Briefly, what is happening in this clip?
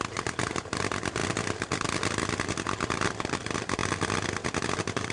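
Supercharged nitro-burning V8 of a Top Fuel-class funny car idling with a loud, rough, rapid rattle.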